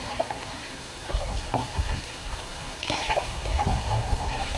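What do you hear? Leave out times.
Canoe paddling.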